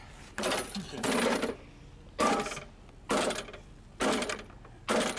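Recoil starter cord of a green walk-behind lawnmower being yanked hard, six times in quick succession about once a second, each pull a harsh rattle; the engine does not catch.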